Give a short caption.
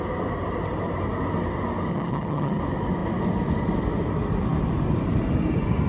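Stationary Eurotram tram at a stop, its onboard equipment humming steadily.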